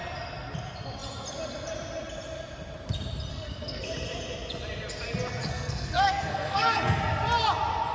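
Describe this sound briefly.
Live indoor basketball play: a basketball bouncing on a hardwood court, with sneakers squeaking and players calling out, echoing in a large gym hall.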